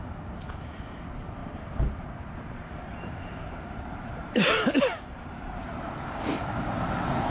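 A man coughs in a quick burst of three sharp coughs a little past halfway, over steady street traffic noise. Near the end, the sound of a car approaching builds up.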